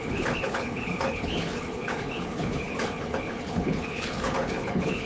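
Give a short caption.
KiHa 40 diesel railcar running along the line, heard from inside the cab: a steady engine hum with irregular clicks and knocks from the wheels on the track.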